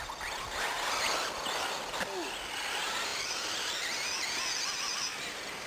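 Electric 1/10-scale R/C buggies' motors whining high, the pitch sweeping up and down as they accelerate and brake around the track, with a sharp knock about two seconds in.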